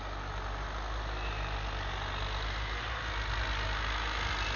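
Distant farm tractor engine running steadily as it pulls a disc plough through the soil, growing slightly louder toward the end.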